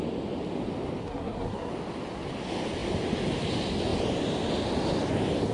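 Ocean surf breaking and washing up a sandy beach, with wind buffeting the microphone. The hiss of the surf swells about halfway through.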